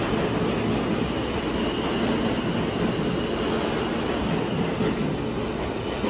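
R160 subway train pulling out of the station along the platform: a steady, loud rumble of wheels and cars on the rails, with a faint thin high tone in the middle of the run.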